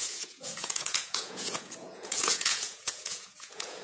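Thin plastic protective film being peeled and crinkled off a new smartphone: a run of crackling rustles and small clicks.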